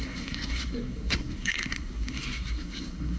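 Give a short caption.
Serrated digging knife scraping and cutting into dry soil full of tree roots, in a run of irregular scrapes, crackles and clicks.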